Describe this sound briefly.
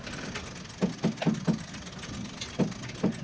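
Wind and choppy sea rushing over the microphone on a sailing yacht's bow.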